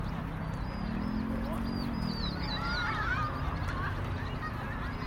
대한민국 서울특별시 서초구 잠원동 122-1번지 - Banpo Hangang Park, Birds Chirping
Banpo Hangang Park, Birds Chirping
반포한강공원, 새떼 지저귐
20 October, 20:07